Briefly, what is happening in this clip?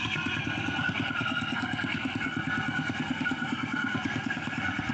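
Kubota two-wheel walking tractor's single-cylinder diesel engine running steadily with a rapid, even chug.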